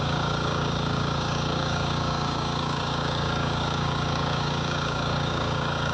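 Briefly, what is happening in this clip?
Shrachi power weeder's engine running steadily under load as its rotary tines till soil between crop rows.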